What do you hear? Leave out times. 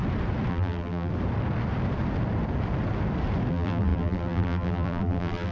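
Sea-Doo GTX 155 jet ski running at speed over choppy water, with heavy wind noise on the microphone and water rushing past. The sound is a loud, steady rush with no distinct engine note standing out.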